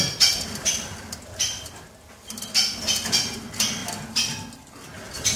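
Caged finches chirping: short high calls, two or three a second, with a brief lull in the middle.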